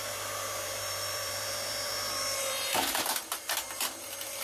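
Titan 4-ton electric hydraulic log splitter running, its motor and pump giving a steady hum while the ram pushes into a log. About three seconds in, the log starts cracking and splitting apart in a quick series of sharp cracks.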